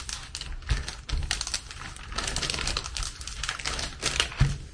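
Palms pressing and sliding over a diamond painting canvas to flatten it, the plastic film over its glue crackling and rustling in a dense run of small ticks.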